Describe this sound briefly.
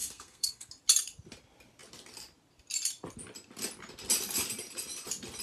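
Metal wrenches clinking and rattling against other tools as a hand rummages through a tool bag.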